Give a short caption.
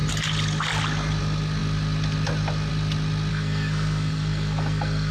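Steady low motor hum on a fishing boat, with a few light clicks of fishing tackle as a jig is handled and dropped.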